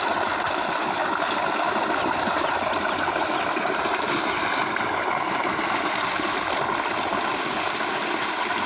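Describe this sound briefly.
Pumped well water gushing from a hose pipe into a concrete cattle trough as it fills: a steady, splashing rush.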